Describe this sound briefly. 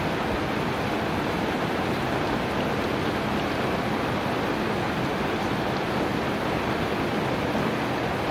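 Heavy rain falling steadily, an even unbroken hiss with no single drops or other events standing out.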